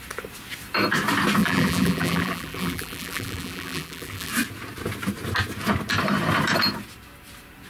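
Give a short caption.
Steel pipe being worked in a bench vise.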